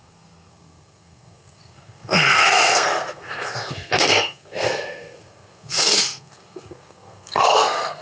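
A man breathing out hard several times, winded after a set of dumbbell exercises, starting a couple of seconds in after near silence. About four seconds in, a short metallic clank as the dumbbells are set down on the floor.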